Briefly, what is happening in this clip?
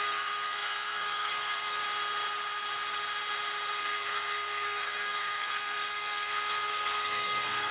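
Dremel rotary tool on a flexible shaft, drilling small holes with a small bit through a cracked wooden rifle forend.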